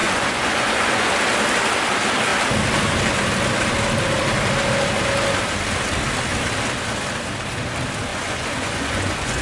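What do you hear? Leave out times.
Summer thunderstorm: steady rain hissing down.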